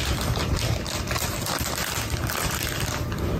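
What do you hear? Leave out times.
Soft, irregular clicks and rustling of hands handling things, such as packaging and computer parts.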